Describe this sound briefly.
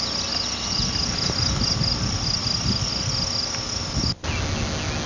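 Outdoor summer ambience: insects chirping in a high, rapidly pulsing trill. It is mixed with stretches of low rumbling noise, and the background changes abruptly several times where the shots are cut.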